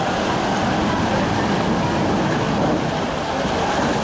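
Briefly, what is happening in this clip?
Thames Clipper catamaran's engines running and its hull churning the water as it manoeuvres alongside the pier: a steady, loud rumble and wash.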